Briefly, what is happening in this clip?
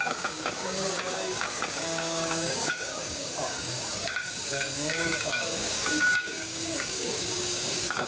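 Miniature steam locomotive standing in steam, hissing steadily, with a few clicks and knocks from the footplate.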